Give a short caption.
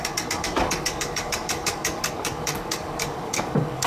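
DT Swiss M1700 rear wheel's freehub ratchet clicking as the free-spinning wheel coasts to a stop. The clicks come slower and fainter until they die out, with a couple of light knocks in between.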